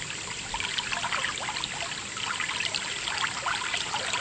Sounds of turbulent water flowing through a tree branch as wind gusts alternately lift it and blow it back into the river channel.